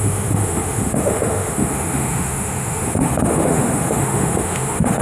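Distant firecrackers popping: scattered sharp pops, a short cluster a little past the middle, and a rapid string of pops near the end.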